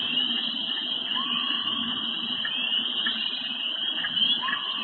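Spring night chorus of peeping frogs: a dense, steady mass of short high calls. A fainter rising call repeats about every three seconds beneath it.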